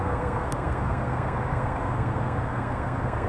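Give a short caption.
Steady low outdoor rumble with a faint hum running under it, and a few faint ticks scattered through.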